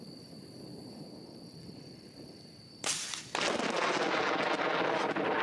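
Close lightning strike: a sharp snap about three seconds in, followed almost at once by loud thunder that keeps rolling.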